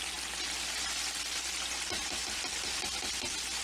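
Chicken gizzards deep-frying in hot oil, a steady sizzling hiss over a low hum, with a quick run of about eight sharp metallic taps about two seconds in as the wire skimmer knocks against the fryer.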